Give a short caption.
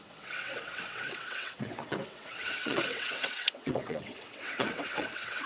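Spinning reel cranked in short bursts as a hooked fish is pumped up and wound in.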